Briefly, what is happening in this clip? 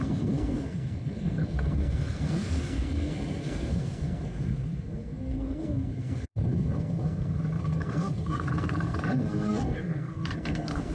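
Freestyle jet ski engines revving up and down over and over, their pitch rising and falling as the riders throw the skis through tricks on the water.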